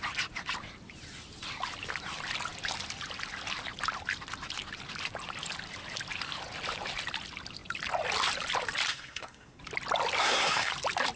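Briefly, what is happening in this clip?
Hands splashing and swishing in shallow river water while rinsing leafy greens and scrubbing a wooden chopping board, the water trickling and sloshing in irregular bursts with short lulls between.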